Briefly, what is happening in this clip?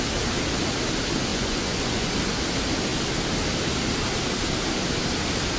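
Waterfall and white-water mountain stream rushing loudly and steadily over boulders.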